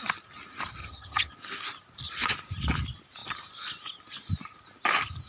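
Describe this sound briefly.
Goats walking on a gravelly hillside path, hooves and steps clicking irregularly.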